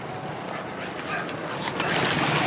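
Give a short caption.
People and dogs wading through a shallow river: water splashing and sloshing with many irregular footfall splashes.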